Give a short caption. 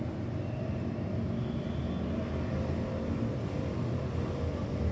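Distant thunder rolling as a continuous low rumble that slowly swells and eases off again.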